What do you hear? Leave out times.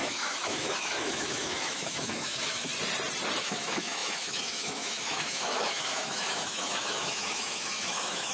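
High-pressure washer jet spraying against a car's side panels, side step and wheel, blasting off mud: a steady hiss with water spattering off the surfaces, the spatter varying as the wand moves.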